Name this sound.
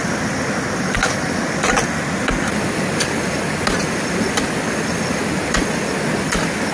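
tool strikes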